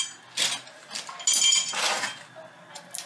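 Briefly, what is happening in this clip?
Metal clinks and scraping of locking pliers and wrenches on a threaded iron pipe fitting: a run of sharp metallic clicks.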